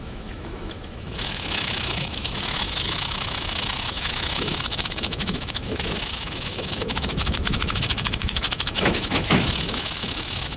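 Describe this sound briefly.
Toothbrush bristles scrubbing a wet circuit board.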